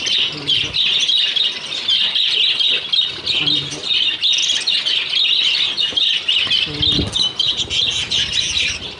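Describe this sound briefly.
A flock of budgerigars chattering without pause in quick, high chirps, with wings fluttering in a wire-mesh carrier. A few dull thumps come through.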